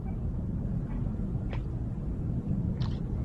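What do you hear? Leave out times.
Steady low outdoor rumble with no clear pitch, typical of wind on the microphone, with a few faint short high chirps scattered through it.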